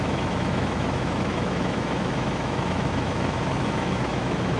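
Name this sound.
crane engine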